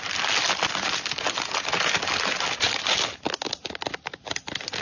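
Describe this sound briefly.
Plastic packaging bags crinkling and rustling as they are handled, in long spells of dense crackle broken by a few short pauses.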